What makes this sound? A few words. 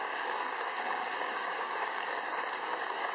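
applause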